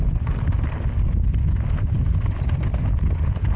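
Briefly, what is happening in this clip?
Wind buffeting the microphone as a mountain bike rides down a rough trail, with the rattle and knocks of the bike over roots and rocks.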